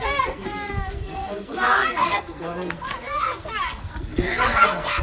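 A group of children shouting and chattering over one another, their high voices overlapping throughout.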